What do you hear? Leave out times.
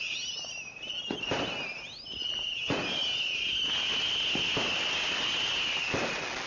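25 mm consumer firework cake firing.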